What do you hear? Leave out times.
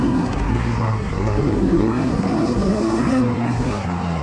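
Yamaha YZ125X two-stroke 125 cc dirt bike engine racing off-road, heard onboard: it revs up in rising climbs and drops off again over and over as the throttle is opened and closed.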